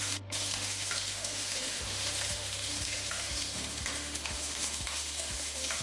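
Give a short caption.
Tempering for coconut chutney: fresh curry leaves, dried red chillies and urad dal sizzling and crackling in hot oil in a kadai, while a metal spoon stirs them around the pan.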